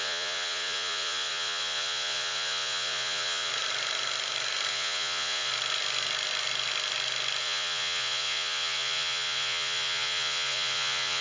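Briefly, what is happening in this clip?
Small Stirling hot-air engine built from a computer hard drive, running steadily on its burner flame with its platter flywheel spinning: an even mechanical whir.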